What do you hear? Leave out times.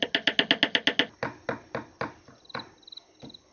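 Cleaver chopping cooked beef on a thick wooden chopping block.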